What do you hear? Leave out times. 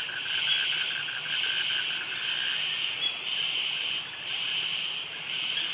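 Loud, continuous high-pitched chorus of tropical cicadas and crickets with a slight pulsing.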